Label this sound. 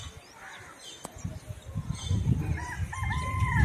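rooster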